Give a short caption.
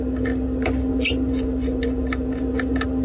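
Small clicks and ticks from a precision screwdriver taking the tiny screws out of an iPhone 11's internal bracket.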